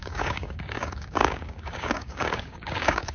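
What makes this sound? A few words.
training flag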